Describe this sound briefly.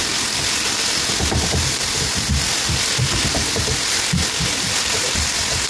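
Minced meat and chopped onions sizzling in a non-stick frying pan while a spatula breaks up and stirs the meat, its strokes giving irregular soft knocks and scrapes against the pan. The sizzle slowly grows louder as the pan heats through the meat.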